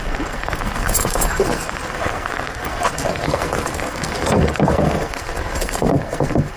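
Heavy rain pattering on the lake and the kayak, with handling knocks and thumps against the plastic hull as gear is moved. The loudest knocks come in a cluster about two thirds of the way in.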